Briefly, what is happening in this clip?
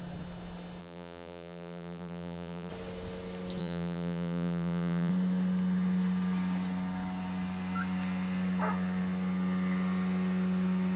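A steady low hum with a few evenly spaced overtones.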